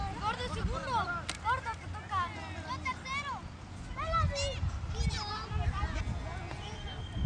Little league game, el complejo deportivo
A game of baseball
Guatemala, 10 July 2010